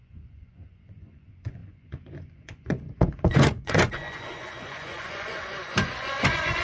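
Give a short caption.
Cordless drill/driver running to back out the square-head screws holding the door's hanging hardware.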